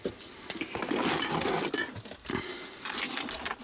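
Clear plastic parts-organizer boxes being lifted and shifted in a wooden tool drawer, with irregular clicks, knocks and the rattle of small parts inside.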